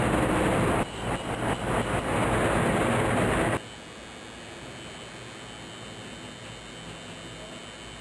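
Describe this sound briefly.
Coil tattoo machine buzzing on skin.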